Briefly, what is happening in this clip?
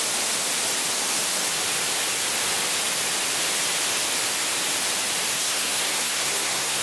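Steady rushing of a stream and waterfall, an even hiss.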